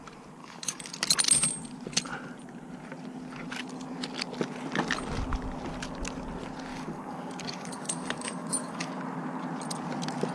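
Metal climbing hardware, carabiners and a rope device, clinking and rattling as a climbing rope is handled with gloved hands, with a cluster of sharper clinks about a second in. A steady low hum runs underneath.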